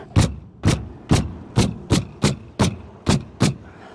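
Pneumatic nail gun firing nine nails in quick succession, about two a second, through metal valley flashing into the roof deck.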